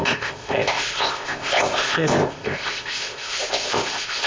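Irregular rubbing and scraping strokes with a few light clicks, from hand work on small metal parts at a workbench; the strongest stroke comes about two seconds in.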